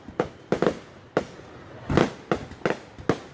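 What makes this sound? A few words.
fireworks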